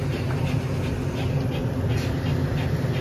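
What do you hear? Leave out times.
Male German shepherd panting during mating, a regular run of quick breaths over a steady low hum.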